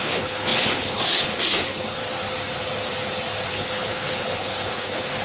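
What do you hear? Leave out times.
Workshop vacuum (dust extractor) running steadily.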